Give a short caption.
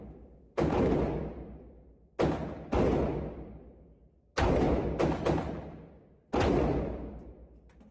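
Bulgarian Makarov 9x18mm pistol firing a string of shots on an indoor range, each shot a sharp report with a short echoing tail.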